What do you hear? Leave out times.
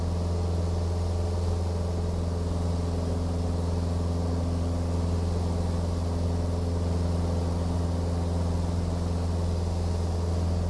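Light aircraft's engine and propeller droning steadily in cruise, a loud, unchanging low drone heard from inside the cabin.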